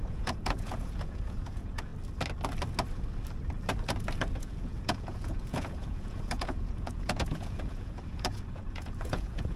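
Water splashing in many quick, sharp bursts over a steady low rumble.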